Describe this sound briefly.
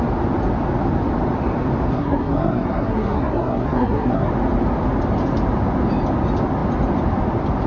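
Steady rushing cabin noise of a jet airliner in cruise: the constant drone of engines and airflow, unchanging throughout.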